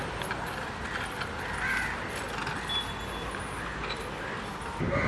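Outdoor ambience with crows cawing now and then. Near the end, a train horn starts sounding as a train rumbles up, growing louder.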